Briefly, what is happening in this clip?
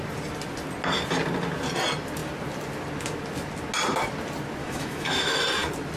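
Glass plates set down and slid on a kitchen counter: a handful of separate clinks, knocks and short scrapes.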